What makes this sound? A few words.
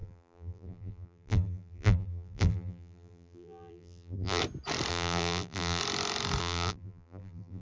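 cordless drill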